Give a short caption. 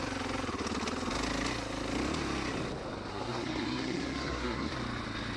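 2019 KTM 500 EXC-F's single-cylinder four-stroke engine running on and off the throttle as the dirt bike is ridden over a rocky trail, its pitch rising and falling constantly.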